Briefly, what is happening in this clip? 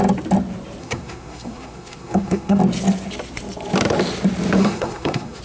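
Nitrile-gloved hands handling a metal throttle body on the engine intake and threading its mounting screws in by hand: scattered light clicks and taps of metal parts.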